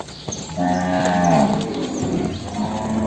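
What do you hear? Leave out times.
Cattle mooing.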